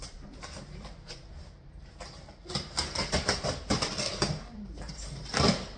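Scissors slitting the packing tape along the top seam of a cardboard shipping box: a quick run of scratchy cuts lasting about two seconds, then a louder tearing rip about five and a half seconds in as the box flaps are pulled open.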